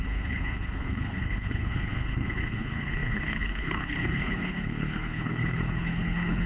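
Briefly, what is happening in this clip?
Motorcycle engine running under way through bends.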